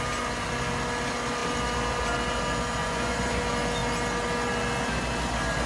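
Heavy multi-axle tipper truck's diesel engine running steadily, with an even rumble and a steady drone, as the hydraulic tipper body is raised to dump a load of soil.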